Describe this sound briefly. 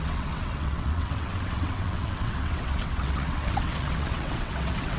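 A steady low engine drone.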